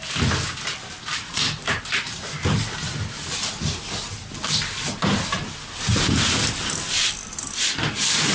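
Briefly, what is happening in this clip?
Unboxing a plastic playpen: packaging rustling, with irregular knocks and clatters as hollow plastic parts are handled.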